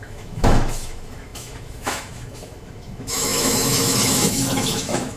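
A sharp knock, then a smaller one, followed by water running from a tap for about two seconds before it is turned off.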